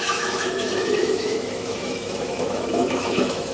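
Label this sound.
pouring liquid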